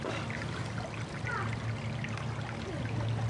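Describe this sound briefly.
Shallow creek water trickling over rocks, a steady running sound.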